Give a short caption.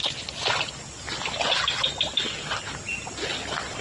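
Rustling and splashing as someone moves through tall wet grass at the edge of shallow swamp water, with a run of small sharp clicks and snaps, and faint short high chirps in the background.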